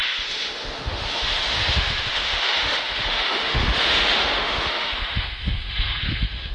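Small waves breaking and washing up over a pebble beach, swelling a few times as each wave runs in. Wind buffets the microphone with a low rumble.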